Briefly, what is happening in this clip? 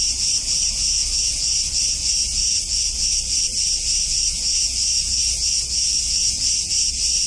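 A chorus of cicadas buzzing continuously.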